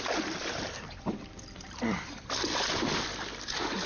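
Water splashing and sloshing beside a kayak as a hooked musky is fought close in, with louder bursts of splashing about halfway through and again near the end.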